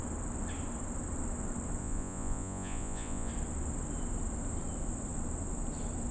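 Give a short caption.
Steady, unbroken high-pitched chorus of insects over a low background rumble.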